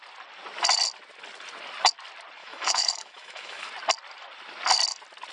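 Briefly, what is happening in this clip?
Coxless four rowing shell under way.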